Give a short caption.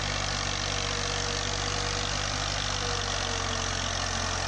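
Massey Ferguson 240 tractor's three-cylinder diesel engine running steadily while it pulls a heavily loaded sugarcane trolley across a field.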